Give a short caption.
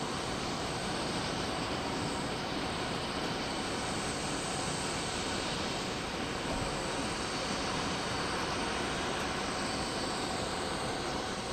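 Steady jet-turbine noise, a broad continuous rush with a faint high whine running through it.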